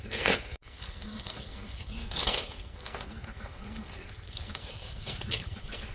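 Dry corn stalks and charred field debris rustling and crackling underfoot and by hand, with two louder rustles about half a second and two seconds in, over a low rural background.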